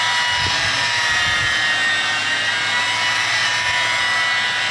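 Electric rotary polisher running steadily with an 8-inch foam compounding buffing pad pressed against painted bodywork. It gives a steady motor whine over a continuous rushing hiss.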